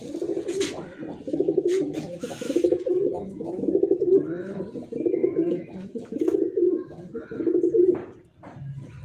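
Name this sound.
pigeon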